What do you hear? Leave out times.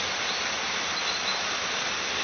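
Steady rushing water with no rise and fall, with a few faint bird chirps here and there.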